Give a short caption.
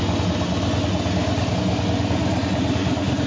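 Harley-Davidson FXS Blackline's air-cooled V-twin engine idling steadily.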